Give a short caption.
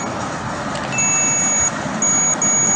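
Continuity beeper of a DT3266L clamp meter sounding through a salvaged mobile-phone speaker wired in as its buzzer, beeping as the probe tips touch. A high-pitched tone.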